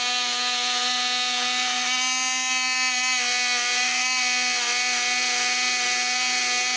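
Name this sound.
electric motor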